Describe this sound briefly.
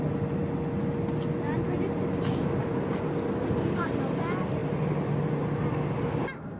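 Airbus A320 airliner's jet engines running steadily at low power as it rolls along the runway after landing: a continuous low rumble with a steady whine.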